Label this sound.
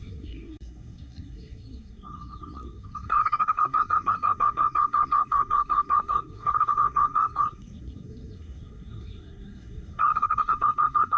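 zebra dove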